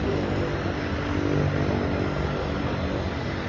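Seaplane's propeller engine running with a steady drone, the plane getting ready to depart.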